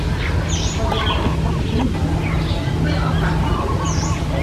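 Short, high animal calls, a scatter of chirps and squeaks with two quick falling squeals, over a steady low hum.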